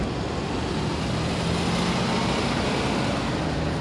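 City street traffic noise, with a bus engine running steadily as it drives past.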